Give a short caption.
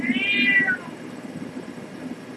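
A four-to-five-week-old kitten meowing repeatedly.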